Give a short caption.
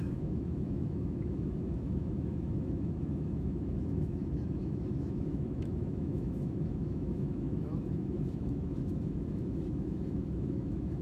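Airbus A320 cabin noise in the climb after takeoff: a steady, loud low roar of engines and airflow, with a few faint clicks.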